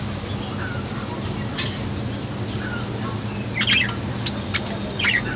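Budgerigars giving short, scattered chirps and chatter, with louder bursts about three and a half seconds in and again about five seconds in, over a faint steady low hum.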